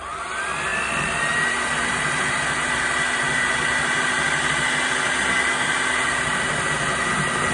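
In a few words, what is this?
hand mixer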